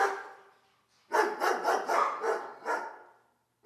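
A dog barking in runs: one bark near the start, a quick string of about six barks from about a second in, and more barks starting again near the end.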